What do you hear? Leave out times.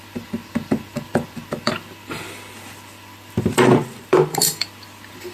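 Metal parts of an Ingersoll Rand air impact wrench clinking and knocking on a wooden workbench as they are handled and fitted together, over a faint steady hum.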